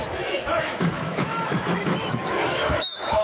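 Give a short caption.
Arena crowd noise during a live college basketball game, with a basketball dribbling on the hardwood court and sneakers squeaking on the floor.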